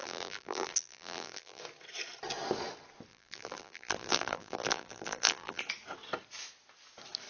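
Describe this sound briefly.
Small clicks, taps and rattles of the wooden legs and metal fittings of a Berlebach wooden tripod being handled and taken apart, irregular throughout.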